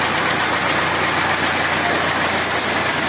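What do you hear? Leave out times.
Tractor engine running steadily, driving a PTO-operated chaff cutter.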